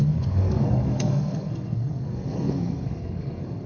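A vehicle engine running steadily, its pitch rising and falling a little, with three short sharp metallic clicks in the first second and a half as hand tools work on the motorcycle engine.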